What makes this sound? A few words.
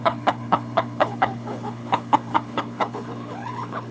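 chicken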